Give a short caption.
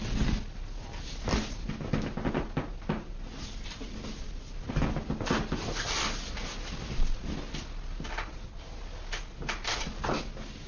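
Hands rubbing and pressing on skin and clothing during a dry massage, with irregular rustles and soft knocks against the padded table.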